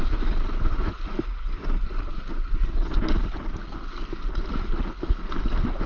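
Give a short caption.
Sea water splashing and sloshing around a stand-up paddleboard as it is paddled, with wind buffeting the microphone in an uneven rush.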